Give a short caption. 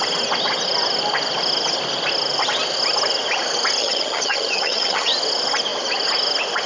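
Chorus of insects and frogs: a high chirp pulsing evenly throughout over a steady high drone, with many scattered short clicks.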